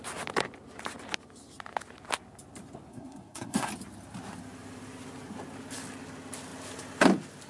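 A person getting out of a Jeep Wrangler: a run of clicks and rustling, a loud door knock about three and a half seconds in, a steady low hum while the door is open, and a hard door slam near the end.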